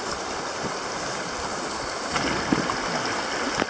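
Shallow river running steadily over gravel riffles, with a few light knocks in the second half.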